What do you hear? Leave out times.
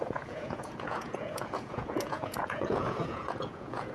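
Pani puri being bitten and chewed: crisp hollow puri shells filled with spiced water and green chilli, giving irregular small crunches and wet clicks.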